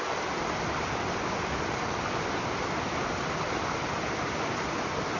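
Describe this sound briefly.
Small woodland stream rushing steadily over a rocky cascade.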